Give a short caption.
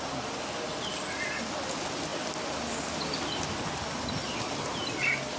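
Steady outdoor background hiss with a few short, faint bird chirps.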